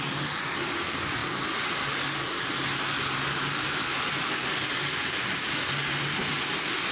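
Marinated chicken cubes sizzling as they fry in a pan: a steady hiss that gets louder about two and a half seconds in.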